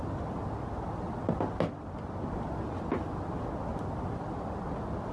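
Sharp plastic clicks from prying at a small square access-panel cover in the Toyota RAV4 Prime's hatch-lid trim: three quick clicks about one and a half seconds in, then one more about a second and a half later, over a steady low background noise.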